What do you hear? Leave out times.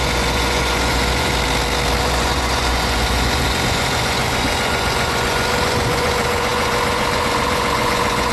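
Scania R tractor unit's inline six-cylinder diesel engine idling steadily, heard close up at the open engine bay.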